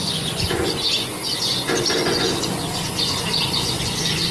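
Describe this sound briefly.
Outdoor ambience of birds chirping in quick, repeated calls, over a faint steady low hum.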